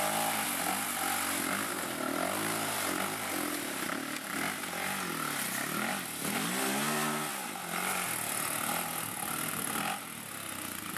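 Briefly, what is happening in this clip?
Sport ATV engine revving up and down again and again as the quad is thrown around in tight slides and spins.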